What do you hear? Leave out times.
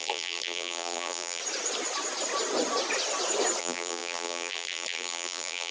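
Rural nature ambience of birds and insects.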